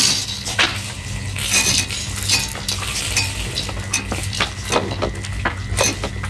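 Irregular small metallic clinks and clicks over a steady low hum.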